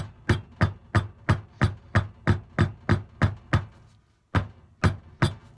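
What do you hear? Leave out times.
A wooden loaf soap mold full of freshly poured soap batter being knocked down repeatedly on a countertop to tap air bubbles up to the surface.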